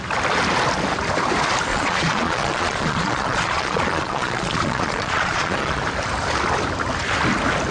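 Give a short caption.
River water running and splashing: a continuous hiss that swells and dips unevenly, with many brief surges.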